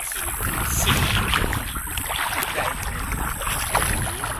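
Wind rumbling on the microphone out on open water, with small splashes and knocks of water against a plastic kayak hull.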